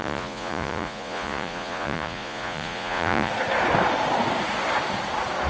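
Irregular rumbling street and traffic noise, with wind buffeting the microphone as it moves along the street.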